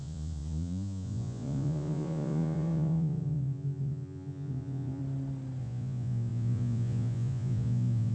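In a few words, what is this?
outboard motor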